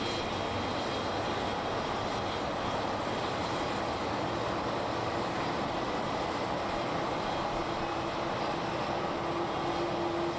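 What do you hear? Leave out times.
Boeing 737-800's CFM56-7B turbofan engines running at taxi power as the airliner taxis past: a steady jet whine over a broad rush of engine noise.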